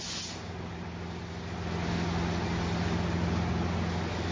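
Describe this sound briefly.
Air spray gun hissing as it lays red paint onto a car body.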